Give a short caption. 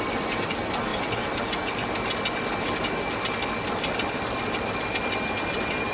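Steady jet airliner cockpit noise on approach: a constant rush of airflow and engine noise.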